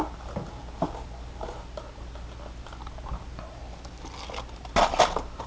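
Cotton swabs rubbing on an amplifier circuit board wet with contact cleaner: faint scattered scratches and clicks, with a louder, brief scratchy rustle about five seconds in.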